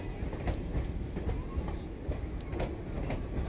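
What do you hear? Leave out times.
Passenger coaches of the Kashi Vishwanath Express rolling past: a steady rumble with the rapid clickety-clack of wheels over rail joints.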